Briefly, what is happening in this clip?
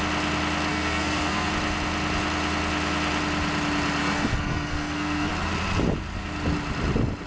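2004 Ford F-550's 6.0L V8 diesel engine running steadily, driving the PTO hydraulics while the Altec boom is raised and extended.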